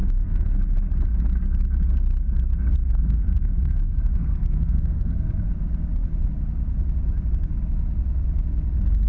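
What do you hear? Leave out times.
Polaris 900 side-by-side's engine running steadily while it drives over a rough dirt track, heard as a heavy low rumble.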